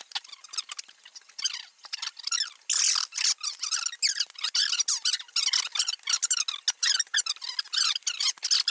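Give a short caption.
Fast-forwarded audio of a home poker game: table talk and the clatter of chips and cards sped up into a high-pitched, squeaky chatter with no low sound at all.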